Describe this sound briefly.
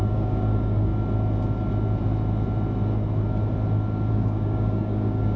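Steady cabin drone of an Airbus A330-300 in flight, heard from a window seat: Rolls-Royce Trent 700 engine noise and airflow, with a strong low hum and a few fixed tones above it.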